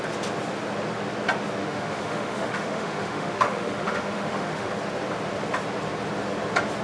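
Sharp metal clicks of an open-end wrench and screwdriver against the carburetor mounting nut, about six of them at uneven intervals, over a steady low background hum.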